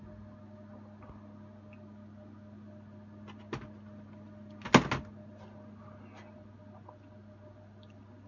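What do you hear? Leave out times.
HP ProLiant ML350p Gen8 server running through its BIOS start-up.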